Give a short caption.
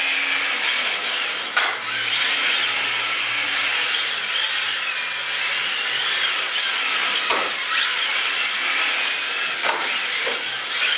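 Two Tamiya TT-01E radio-controlled drift cars, each with a 20-turn brushed electric motor, whining and rising and falling in pitch with the throttle, over a hiss of tyres sliding on the floor. A few sharp knocks are scattered through.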